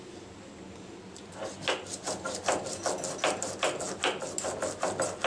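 Stone grinding roller scraped rapidly back and forth over a flat grinding slab, crushing a wet paste. The rasping strokes start about one and a half seconds in and come about five a second, then stop near the end.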